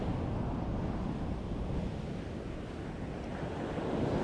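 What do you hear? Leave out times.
Ocean surf breaking and washing up a sandy beach.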